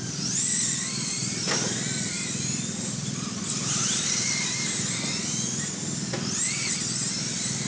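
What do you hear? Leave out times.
Radio-controlled race cars lapping a dirt oval: a pack of high-pitched motor whines that keep rising and falling as the cars accelerate, lift and pass by.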